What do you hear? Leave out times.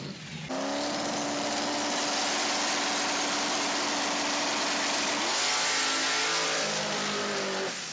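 Boosted drag-race Mustang engine held at steady revs.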